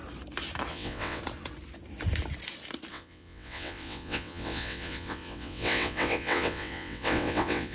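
A paper envelope being torn open by hand: irregular short rips and paper rustling, sparse at first and busier from about five and a half seconds in.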